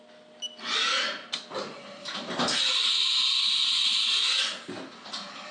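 Haas Minimill's umbrella tool changer swapping tools. A short hiss comes about half a second in, then a few sharp clunks, then a longer loud hiss with motor whine rising and falling in pitch underneath, which stops about four and a half seconds in.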